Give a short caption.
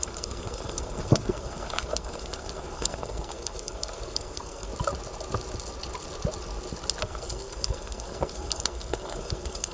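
Underwater reef ambience: a steady hiss scattered with sharp clicks.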